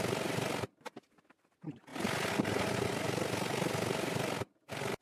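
Japanese pull saw resawing a wooden board, the footage sped up so the rapid strokes run together into a continuous rasp. The sawing stops for about a second near the start, with a few light clicks, starts again, and breaks off shortly before the end with one brief last burst.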